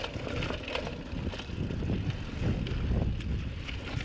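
Hardtail cross-country mountain bike riding fast down a dirt trail: a continuous low rumble with many sharp rattles and knocks as the bike goes over roots and bumps.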